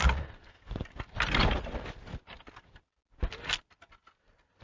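Branches of a small tree cracking and snapping as they are pulled down and broken off by hand, with twigs rustling. There is a sharp crack at once, a longer crack about one and a half seconds in, and a short snap at about three and a half seconds.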